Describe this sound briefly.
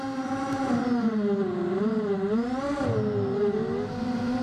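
FPV racing quadcopter's T-Motor 1806 2300 kV brushless motors and 5x4.5 propellers whining in flight, heard from the onboard camera. The pitch keeps rising and falling with the throttle.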